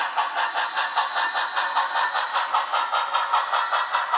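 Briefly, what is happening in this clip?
Sound decoder of a Blackstone HOn3 C-19 model steam locomotive playing even, rapid exhaust chuffs through its small onboard speaker as the train runs.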